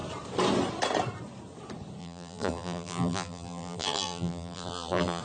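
Steel moulding flask clanking and knocking as it is lifted off a freshly poured casting in foundry sand: about six sharp, irregular metal clanks.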